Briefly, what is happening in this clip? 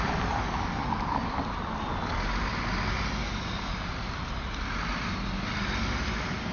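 City street traffic with a steady low rumble.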